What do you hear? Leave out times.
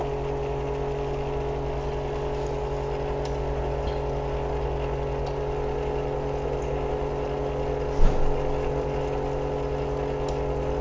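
Single-serve coffee maker starting to brew.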